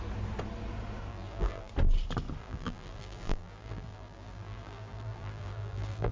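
A person getting into a car: bag and clothing rustling, then the car door shutting with a heavy thud about one and a half seconds in, followed by a few sharp clicks inside the cabin. A low steady rumble runs underneath.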